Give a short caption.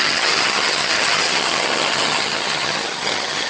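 Sea surf breaking and foaming among the breakwater rocks.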